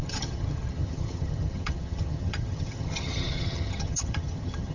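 A few scattered sharp clicks, the loudest about four seconds in, with a short hiss just before it, over a steady low rumble.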